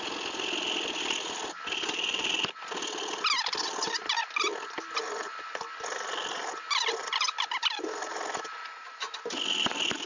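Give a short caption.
Hacksaw strokes back and forth across the steel can of a spin-on oil filter, scoring around it so the top can be popped off. The rasping strokes carry squeals from the blade, coming in runs with short pauses between.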